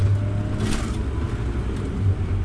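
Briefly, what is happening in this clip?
Scania OmniLink city bus running: a steady low diesel hum.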